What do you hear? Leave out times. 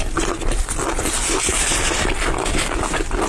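Close-miked eating sounds: a person biting into and chewing a golden, bun-like piece of food, with a dense run of small wet mouth clicks.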